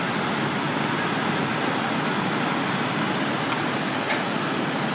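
Steady vehicle noise, an even rushing hum that holds at one level without changes.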